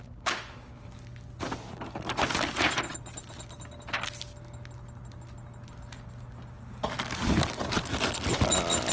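Unboxing sounds of cardboard packaging and plastic bags being handled: a sharp snap about half a second in, then scattered rustling of cardboard, with plastic wrap crinkling steadily near the end as a bagged accessory is lifted out.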